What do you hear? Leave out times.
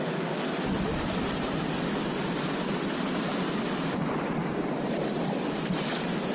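Steady rush of river water flowing over rock.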